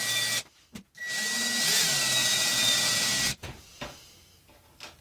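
Cordless drill boring a starter hole through a thin sheet-steel panel with a twist bit, in two runs: a short one at the start and a longer one of about two and a half seconds. Each run has a steady high whine. It goes quieter after about three and a half seconds.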